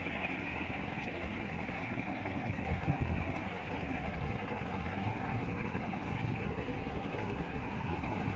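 Small fishing-boat engines running steadily out on the water, cutting off abruptly for a moment near the end.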